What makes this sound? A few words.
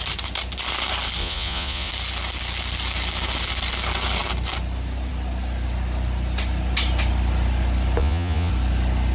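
welding arc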